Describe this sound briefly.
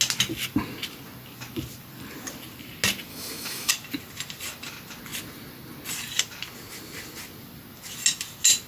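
Small metal clicks and clacks of an M1 carbine's bolt and receiver being handled by gloved hands while the bolt is worked for removal and resists coming out.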